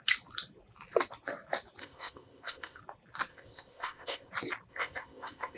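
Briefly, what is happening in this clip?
Close-miked chewing of white rice and curried boiled egg eaten by hand, with many quick mouth clicks.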